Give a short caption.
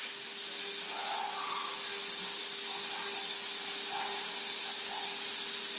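CNC machining centre milling a curved metal surface through a Nikken Pibomulti speed-increaser head.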